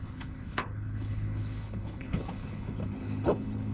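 A few sharp clicks and taps from handling the plastic inner fender liner and its clips, over a steady low hum.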